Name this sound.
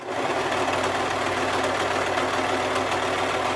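serger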